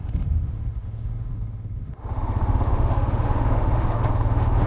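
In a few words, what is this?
motorcycle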